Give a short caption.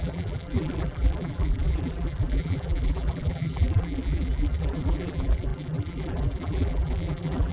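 Wind rushing over the microphone of a camera riding on a moving bicycle, a steady low rumble mixed with the noise of the ride.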